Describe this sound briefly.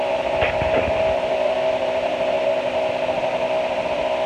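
An engine idling steadily, a constant-pitch drone over a hiss.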